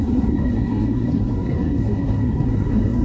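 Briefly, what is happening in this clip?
Airbus A320neo cabin noise at a window seat beside the engine in the climb after takeoff: the jet engines and airflow make a steady, dense low roar, with a thin steady whine above it.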